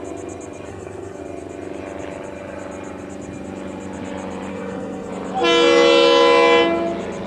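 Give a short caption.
Air horn of Florida East Coast Railway diesel locomotive 425.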